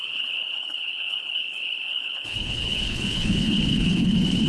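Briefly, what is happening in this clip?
A steady, high-pitched trilling chorus of night animals runs throughout.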